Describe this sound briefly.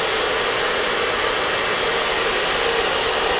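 Steady rush of air from a blower aimed at a long-sleeved cotton T-shirt, the fabric fluttering in the airflow. The blowing noise stays even throughout.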